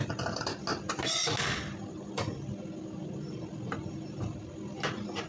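Scissors cutting through fabric: a longer cutting stroke about one and a half seconds in, then a few single sharp clicks spread over the rest.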